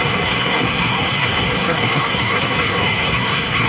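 Electric stand mixer running steadily, its beater mixing butter and egg in a metal bowl.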